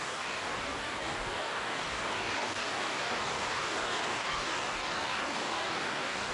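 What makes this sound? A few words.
stream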